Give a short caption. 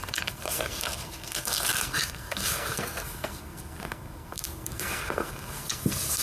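Paper sticker sheets rustling, with many short irregular crackles as stickers are peeled from their backing and pressed onto notebook pages.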